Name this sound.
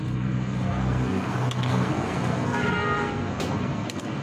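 traffic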